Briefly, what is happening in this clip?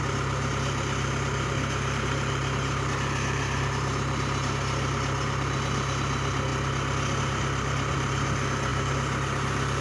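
Kubota DC68G Harvesking combine harvester's diesel engine running steadily at low speed.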